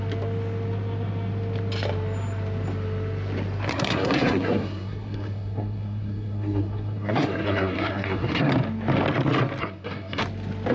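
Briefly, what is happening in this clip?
Hyundai HX85A mini excavator's diesel engine running under load with a steady drone.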